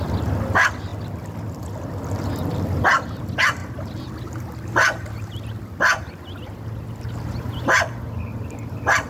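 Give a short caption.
A dog barking.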